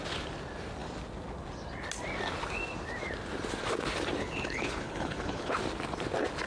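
Handling of British Army camouflage webbing: a yoke being clipped onto two side pouches, with nylon fabric rustling and plastic clip connectors being fastened. One sharp click comes a little before the midpoint, and a run of short clicks and rustles follows in the second half.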